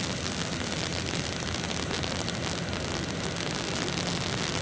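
A large car fire burning: a steady, even rushing noise with faint crackling.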